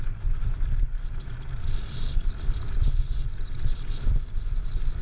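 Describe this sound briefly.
Mountain cart rolling fast down a gravel track: a steady low rumble and crunch from the wheels on the gravel, mixed with wind, muffled by the camera's waterproof housing.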